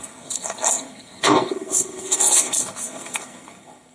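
Cardstock being handled and set down on a craft mat: paper rustling and light tapping, with a knock about one and a half seconds in, then soft scratching of card.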